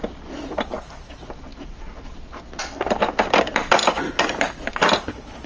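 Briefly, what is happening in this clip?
A Samoyed working a plastic Trixie Move2Win dog puzzle board with its nose: irregular clicks, knocks and scrapes of the plastic board and its sliding pieces, louder in a few short clusters.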